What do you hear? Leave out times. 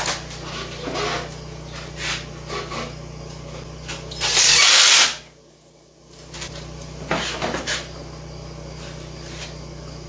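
Hand tools being worked on a motorcycle engine: scattered metal clicks and ratcheting over a low steady hum.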